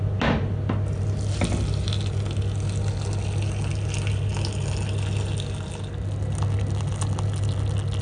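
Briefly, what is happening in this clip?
Hot water poured into a stainless steel pot of broccoli florets, splashing over them, over a steady low hum.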